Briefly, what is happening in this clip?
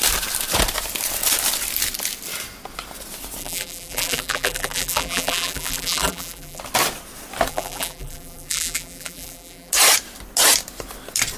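Packaging of a 2017 Bowman Chrome baseball card hobby box being torn open and crinkled: scattered sharp rips amid a steady soft rustle of wrappers.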